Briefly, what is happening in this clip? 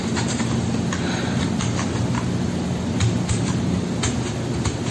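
Small knife blade scraping and clicking against the plastic housing of a hand blender: faint, irregular clicks and short scrapes.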